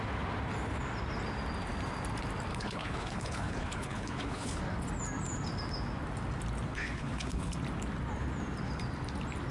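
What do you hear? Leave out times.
Mute swans feeding at the water's edge, dabbling and splashing with their bills, with scattered clicks.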